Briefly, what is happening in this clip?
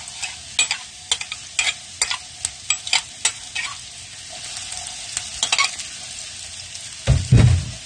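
Sliced red onions frying in hot oil in a non-stick pan.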